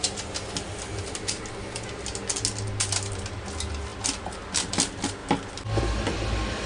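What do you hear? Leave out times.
Aluminium foil crinkling and crackling as hands fold and press it into a cut-out opening in a board, with many sharp irregular clicks and taps.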